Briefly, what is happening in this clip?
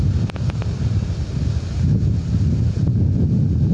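Heavy wind buffeting the microphone of a moving motorcycle, with the old Honda CB150R's single-cylinder engine and road noise running underneath.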